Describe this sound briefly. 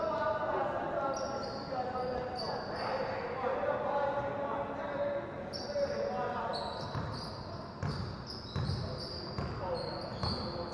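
Basketball dribbling and bouncing on a hardwood gym floor, with many short, high sneaker squeaks and players' and coaches' voices calling out, echoing in a large hall.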